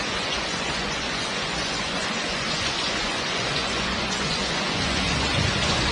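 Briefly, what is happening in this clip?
Heavy rain falling on a paved street and the roofs and awnings around it: a dense, even hiss that swells and eases slightly.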